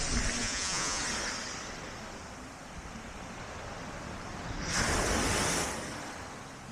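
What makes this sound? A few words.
sea waves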